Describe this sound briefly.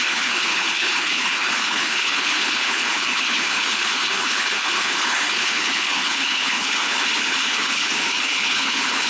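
Food processor motor running at speed with a steady high whine, blending a wet batch of fresh coriander, jalapeño, vinegar, lemon juice and water into green chutney.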